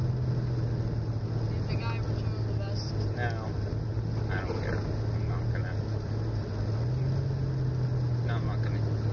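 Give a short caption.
Car engine and tyre noise heard inside the cabin while driving on a snow-covered road. The engine's steady drone steps up and down in pitch a few times.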